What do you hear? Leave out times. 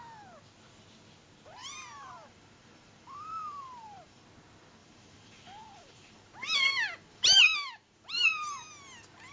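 Brown Bengal kittens, 24 days old, mewing.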